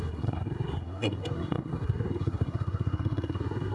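Motorcycle engine running at steady low revs while riding, with one sharp click a little before the middle.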